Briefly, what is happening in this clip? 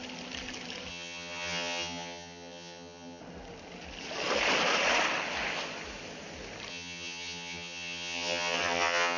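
Small sea waves washing in over a pebble beach. The hiss of the water swells and fades.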